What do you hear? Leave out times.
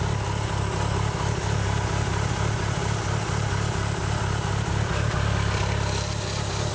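2g Mitsubishi Eclipse engine idling steadily.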